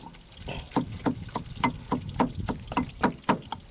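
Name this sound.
pounding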